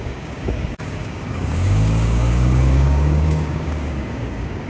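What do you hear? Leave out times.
Steady engine rumble of heavy construction trucks working.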